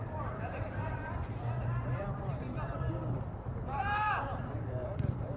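Voices of players and sideline spectators calling out across an open field, with one louder shout about three and a half seconds in, over a steady low hum. A single sharp knock comes shortly after the shout.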